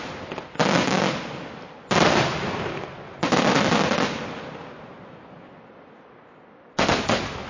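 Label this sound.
fireworks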